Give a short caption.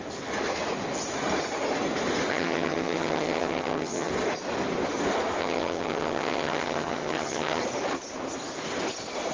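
Autorack freight cars rolling past close by: a loud, steady noise of steel wheels on the rails, with a high squeal that comes and goes.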